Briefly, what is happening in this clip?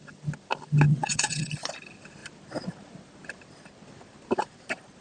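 A pen writing on paper: a string of short, faint scratching strokes and taps as words are written one after another, some strokes with a brief squeak.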